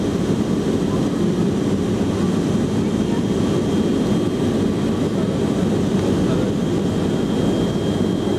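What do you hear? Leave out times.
Steady in-flight cabin noise of a Boeing 707-300 heard from the rear cabin, its engines and the airflow making a low, even noise, with a faint high whine over it.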